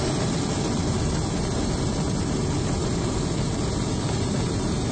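Steady drone of a helicopter's engine and rotor, heard from aboard the aircraft.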